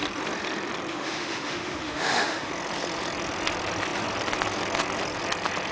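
Bicycle ridden over paving: a steady rush of wind on the microphone with the bike and camera rattling, and scattered clicks and knocks from bumps in the path.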